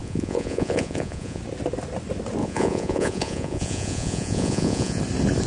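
Steel cup and cooking pot clinking as they are handled at a small camping stove while making coffee: a few sharp clinks about half a second in and again around two and a half seconds in. A steady hiss follows in the second half.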